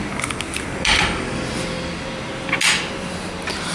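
A few short, sharp clicks and taps of small objects being handled and set down: a ring placed on a stone testing block and an acid bottle moved on the tabletop. They come at the start, about a second in and near three seconds, over a faint steady hum.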